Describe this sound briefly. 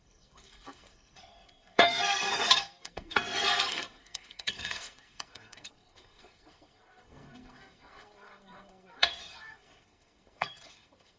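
Chickens clucking and calling.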